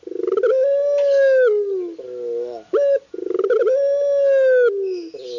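Barbary (ringneck) dove cooing loudly in repeated phrases. Each phrase is a short note, a rolling note, a long held coo, then a falling tail, about two phrases in all.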